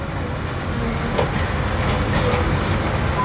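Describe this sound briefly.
Caterpillar hydraulic excavator's diesel engine working, its note rising and falling as the load changes.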